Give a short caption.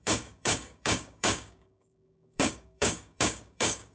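Small ball-peen hammer striking a vintage Walworth Stillson pipe wrench, metal on metal.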